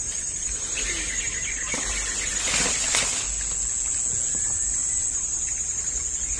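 Insects chirring steadily at a high pitch, with a short rustle about two to three and a half seconds in.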